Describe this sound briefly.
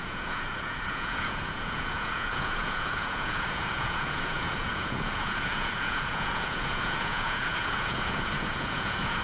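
Riding noise of an electric trike under way: wind on the microphone and tyres rolling on asphalt, with a steady high whine over it.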